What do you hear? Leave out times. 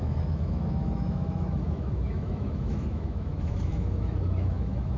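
Gillig BRT transit bus heard from inside while under way: a steady low engine and road drone.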